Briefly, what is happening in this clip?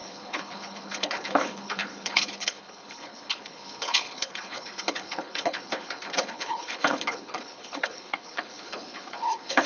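Domestic pigeon pecking seed: its beak makes irregular sharp taps and clicks against a plastic feeder cup and a concrete ledge, sometimes several pecks in quick succession, as it digs through a mung bean and ground corn mixture and seeds rattle.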